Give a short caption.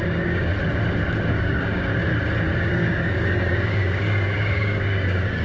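Dirt track race car engines running hard on the track, their pitch slowly rising and falling as the throttle comes on and off.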